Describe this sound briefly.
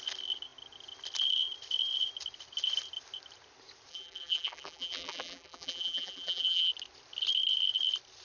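A falconry bell jingling in irregular bursts of high ringing as the falcon tugs and plucks at the duck, with short sharp rips of feathers being torn out.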